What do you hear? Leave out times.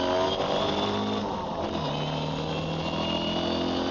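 Ford Escort rally car's engine heard from inside the cabin, revving up hard and dropping in pitch at each of several gear changes as it accelerates.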